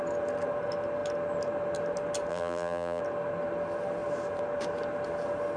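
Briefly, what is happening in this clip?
Hydraulic power pack running with a steady mechanical hum.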